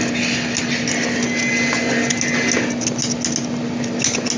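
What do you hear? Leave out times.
Metal spoon scraping the skin off a fresh ginger root, with irregular sharp clicks and scratches of the spoon, over a faint steady hum.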